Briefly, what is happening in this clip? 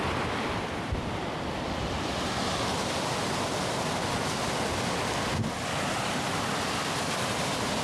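Baltic Sea surf washing onto a sandy beach, a steady rush of breaking waves, with wind buffeting the microphone.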